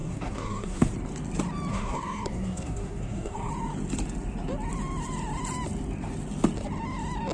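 Baby parakeet chicks giving faint, soft calls: four or five short cries, each about half a second to a second long, with a few light taps among them.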